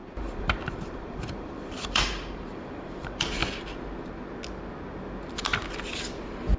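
Sharp clicks and crinkling of a clear plastic nail-sticker sheet being handled and picked at with metal tweezers, over a low handling rumble. There are five or so clicks, the loudest about two seconds in.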